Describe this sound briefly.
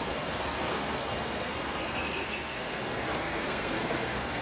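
Creek water rushing steadily over rocks and small rapids, a constant even rush.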